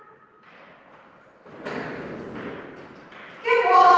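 A woman's voice calling out to a dog near the end, loud and drawn out in falling tones. Before it, a softer rush of noise starts about two seconds in.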